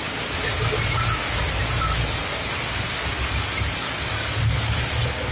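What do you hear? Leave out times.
Heavy rain pouring steadily.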